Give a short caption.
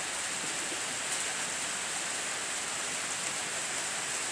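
Heavy rain pouring steadily, heard from under a corrugated metal roof.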